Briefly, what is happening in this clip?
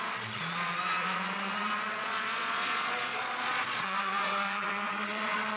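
Rally car engines at full throttle, the revs climbing and dropping again and again through gear changes and braking for corners.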